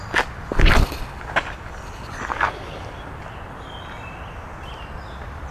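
Footsteps of a disc golfer's run-up and throw on a dirt tee pad, picked up close by a clip-on mic. There are a few steps, the loudest a heavy thud about half a second in, and a last scuff near three seconds, after which only faint outdoor quiet remains.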